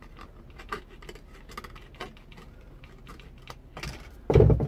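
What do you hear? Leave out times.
Aviation tin snips cutting a strip of heavy metal tape: a run of small crisp snips and clicks.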